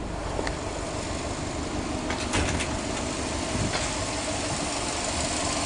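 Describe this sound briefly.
Subaru Impreza WRX STI A-Line's turbocharged 2.5-litre flat-four (boxer) engine running at idle in park.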